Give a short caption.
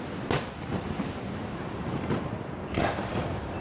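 Fireworks display finale.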